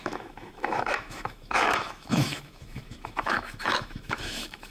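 A Samoyed snuffling and nosing around a plastic Nina Ottosson Hide N' Slide dog puzzle as it searches for leftover treats. Irregular short sniffs and rustles are mixed with clicks and knocks of the plastic pieces, and one sharp click comes about two seconds in.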